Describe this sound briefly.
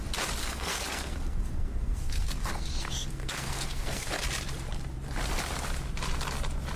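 Woven plastic sacks rustling and crackling as they are handled and pulled around bamboo poles, in a run of irregular crinkles.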